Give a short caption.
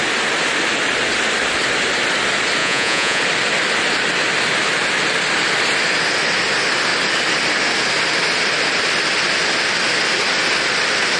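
Heavy rain: a steady, loud rush of falling and running water.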